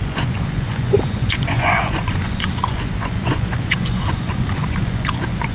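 Close-miked chewing of juicy pineapple: scattered wet mouth clicks and smacks over a steady low hum, with one sharper click near the end.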